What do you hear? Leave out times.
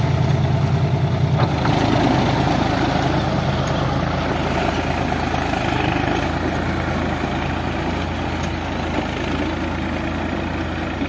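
Farm tractor's diesel engine running steadily under load as its iron cage wheels churn through a flooded, muddy paddy field.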